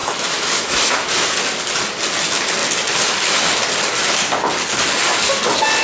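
Clear plastic bags of building-block pieces crinkling and rustling as they are handled and lifted out of a cardboard box, with the pieces inside clicking against each other.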